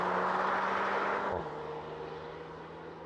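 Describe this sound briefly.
VW Golf R's 2.0-litre turbocharged four-cylinder running hard through an Akrapovič exhaust at steady revs.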